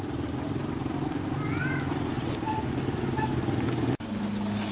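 Small motorcycle engine running with a fast, even pulse, and a short rising-and-falling cry about two seconds in. Just after four seconds the sound drops out for an instant and a steadier engine hum follows.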